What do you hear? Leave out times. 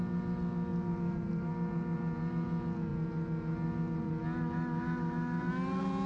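Ski-Doo Freeride snowmobile's two-stroke engine running at high revs under throttle.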